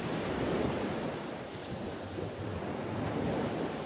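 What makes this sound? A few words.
ocean waves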